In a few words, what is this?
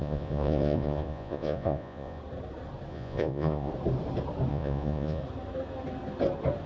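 excavator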